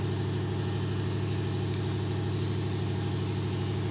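Steady low hum of a machine running in the background, even and unchanging.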